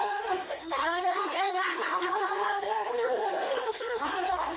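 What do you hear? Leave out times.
An unaccompanied crowd of women's voices chanting and calling out together, many voices overlapping.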